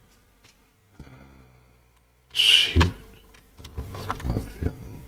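Two breathy sighs from a man, about two and a half seconds in and near the end, with quiet muttering between them and a faint click or two of a computer keyboard. He is frustrated at not finding the Ctrl key.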